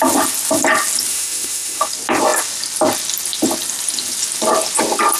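Chopped garlic sizzling in melted butter in a nonstick frying pan, stirred with a wooden spoon. The faint steady frying hiss is broken by a dozen or so short, irregular scrapes of the spoon across the pan.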